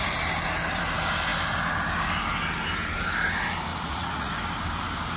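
Steady low rumble of motor traffic on the road, with a vehicle going by that falls in pitch and fades about three and a half seconds in.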